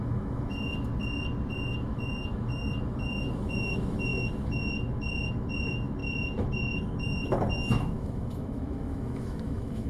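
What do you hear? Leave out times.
Door-closing warning beeps on a Transperth Bombardier B-series electric train.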